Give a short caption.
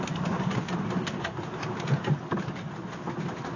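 Ride in an open carriage of a steam-hauled 7¼-inch-gauge miniature train: the steady rumble of the wheels running on the track, with frequent small clicks.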